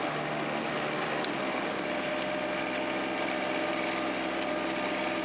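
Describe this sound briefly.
Riding lawn tractor's engine running steadily as the tractor drives across grass.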